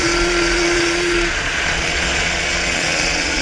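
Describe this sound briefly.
Yamaha racing quad's engine held at high revs, heard close from the machine itself.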